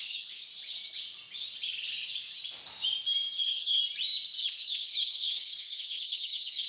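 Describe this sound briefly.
A dense, unbroken chorus of many caged Yorkshire canaries singing and chirping at once.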